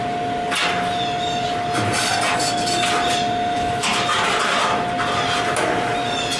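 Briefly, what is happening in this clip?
Clicks and knocks from handling a meat probe and its wire at a Weber SmokeFire pellet grill.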